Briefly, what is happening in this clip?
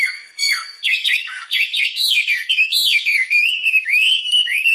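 Chinese hwamei singing.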